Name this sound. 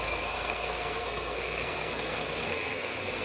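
tractor engine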